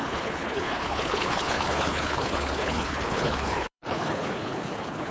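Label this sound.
river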